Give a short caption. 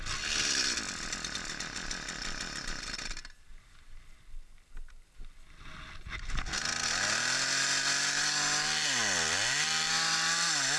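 Stihl MS 180 two-stroke chainsaw running.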